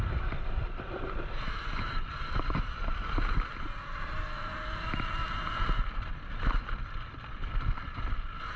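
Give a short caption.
Talaria Sting electric dirt bike being ridden on a rough dirt trail: the electric motor's whine shifting in pitch with speed over a steady rumble of wind on the microphone.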